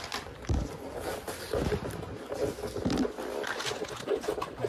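Cardboard snack box being handled and knocked against a wooden table: a few separate knocks and soft rustles, the deepest thud about a second in.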